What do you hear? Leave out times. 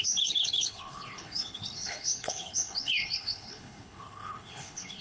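A bird chirping faintly, in two runs of quick, falling chirps.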